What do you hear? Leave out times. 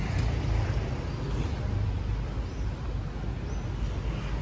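Steady outdoor city street ambience: a low rumble of traffic.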